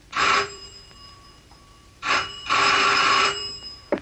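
Bedside telephone bell ringing for an incoming call: a short ring about half a second in, then a longer ring starting just after two seconds, broken by a brief gap.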